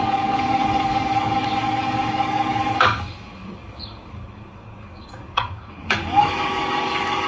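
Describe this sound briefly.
The upgraded electric motor of a Bonex Discovery RS underwater scooter, with its added cooling fan, runs with a steady whine.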